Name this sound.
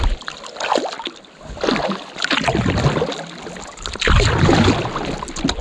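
kayak paddle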